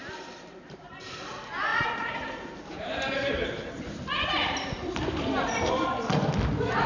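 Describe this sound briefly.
Handball game in a sports hall: the ball thudding and bouncing on the hall floor amid running footsteps, with the hall's echo.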